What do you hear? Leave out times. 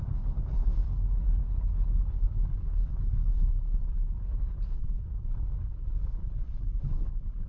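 Steady low engine and road rumble heard inside the cabin of a 2012 Renault Sandero Stepway with a 1.6-litre engine, creeping along in heavy traffic.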